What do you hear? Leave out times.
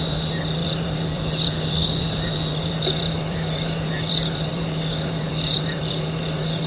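Night insect chorus of crickets, a steady stream of rapid pulsed chirps, with a steady low hum underneath.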